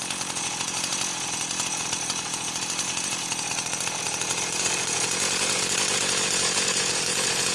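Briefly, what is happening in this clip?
Dolmar 120si two-stroke chainsaw running at idle, steady.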